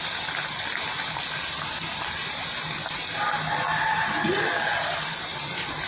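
Hot oil sizzling steadily around vegetable rolls shallow-frying in a pan, with scattered small pops.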